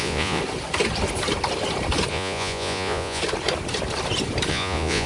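Pedal boat under way, its paddle wheel churning and splashing water as it is pedalled, over a low rumble of wind on the microphone.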